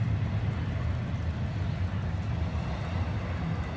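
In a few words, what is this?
freight train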